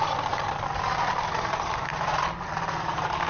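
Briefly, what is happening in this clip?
Remote-control toy cars running: small electric motors whirring, rising and falling in pitch, with plastic rattling and a few sharp clicks.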